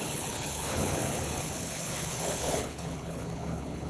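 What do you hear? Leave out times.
Hydro-Force carpet extraction wand pulled across carpet: a steady suction hiss over the low hum of the cleaning machine, swelling briefly a couple of times as the wand strokes the pile.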